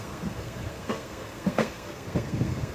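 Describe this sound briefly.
Train running on the track: a low rumble of wheels, with a few sharp, irregular clacks as they cross rail joints.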